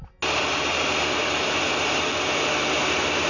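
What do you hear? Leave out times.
Countertop blender puréeing whole scallions, onion, hot peppers and thyme with a little water into a green jerk marinade.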